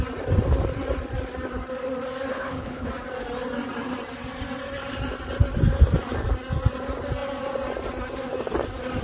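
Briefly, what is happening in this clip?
Honey bees buzzing in numbers around a water trough, a steady hum of many wings.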